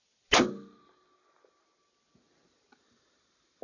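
A single .300 WSM rifle shot about half a second in: a sharp, loud blast that dies away over about half a second. A few faint clicks follow, and near the end a short faint ping comes in at the time the bullet's strike on the 800-yard steel plate would be heard.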